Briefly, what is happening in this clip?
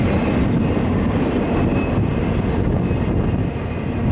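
Norfolk Southern empty double-stack freight train rolling over a steel girder bridge: a steady rumble and clatter of wheels on rail with faint high squealing tones from the wheels.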